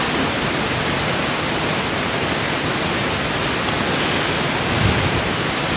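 Steady even hiss of background noise with no speech, the constant noise floor of the microphone recording. There is a faint low swell about five seconds in.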